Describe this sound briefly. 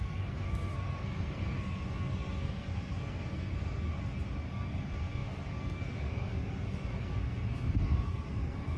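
Steady low rumble of distant engines.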